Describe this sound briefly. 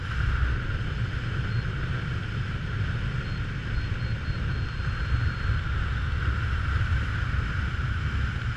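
Steady wind rushing over a helmet-mounted camera microphone during a parachute canopy descent.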